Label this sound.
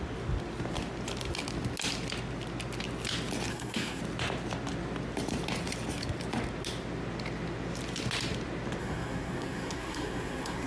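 utility knife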